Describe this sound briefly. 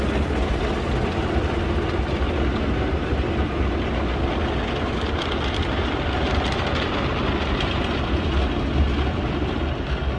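Automatic car wash heard from inside the car: a steady wash of water and foam spraying over the windscreen and body, over a low machinery rumble.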